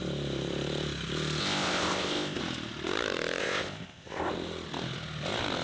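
GasGas dirt bike engine revving hard under throttle as the bike climbs a wooden ramp onto a mini truck's flatbed. The revs rise and fall, with a short drop about four seconds in before the throttle opens again.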